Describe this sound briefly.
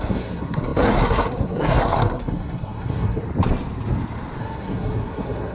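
Mountain bike rolling fast over paving stones, heard from the bike itself: tyre noise, chain and frame rattle and wind on the camera microphone.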